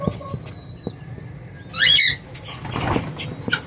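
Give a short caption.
Aviary birds: a quick run of high chirps early on, a few short sharp calls and wing flaps.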